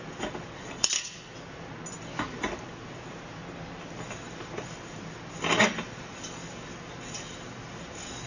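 Light metallic clinks and scrapes of a brass pump impeller being turned by hand onto the motor shaft, with a few sharp clicks and one louder clink about five and a half seconds in.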